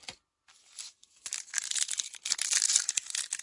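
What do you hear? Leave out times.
A foil trading-card pack wrapper being torn open and crinkled.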